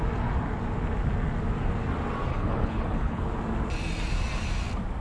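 Wind rushing over the camera microphone as a mountain bike rolls along a paved road, a steady low rumble. About three and a half seconds in, a brief higher hiss lasts about a second.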